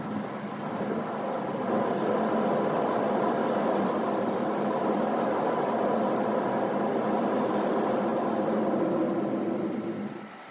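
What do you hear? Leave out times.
Driving noise from a car.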